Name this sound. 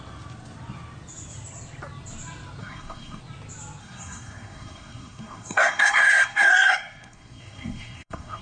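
rooster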